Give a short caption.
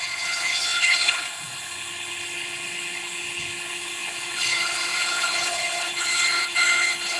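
CNC router spindle running at a steady whine while its bit cuts through a wood board, with a rough cutting noise from the chips.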